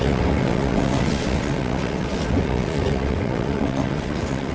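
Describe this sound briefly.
Steady rumble of a moving passenger train heard from inside the carriage, with faint scattered clicks, slowly getting quieter.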